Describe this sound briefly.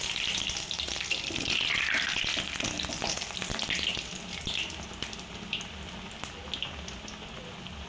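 Nanpuri dough deep-frying in hot refined oil in a metal kadai.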